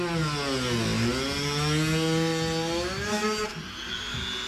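Corded rotary tool with a small cutting wheel cutting through a plastic bumper cover. The motor's pitch drops as the wheel bogs into the plastic, about a second in, then climbs back up. Near the end the wheel spins free with a high whine as the tool comes away.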